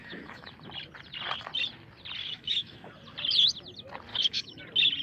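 Many small caged birds chirping and calling at once, a dense chorus of short, high chirps.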